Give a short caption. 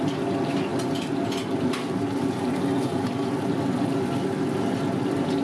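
Battered paneer pieces deep-frying in hot oil in an iron kadhai: a steady sizzle over a steady low hum, with a few light clinks of the metal skimmer against the pan.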